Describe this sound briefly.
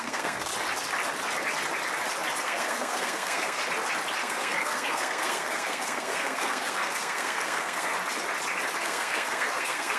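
Sustained applause from the stadium crowd and the lined-up players: many hands clapping in a dense, steady patter that neither builds nor fades.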